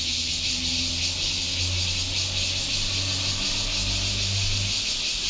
東眼產業道路, Sanxia Dist., New Taipei City - Cicada
Cicada, traffic sound, birds sound